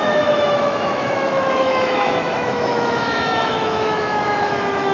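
Fire truck siren winding down: one long wail whose pitch falls slowly and steadily throughout.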